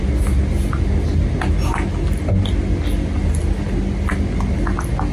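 A baby macaque chewing, with faint scattered mouth clicks and smacks over a low steady room hum.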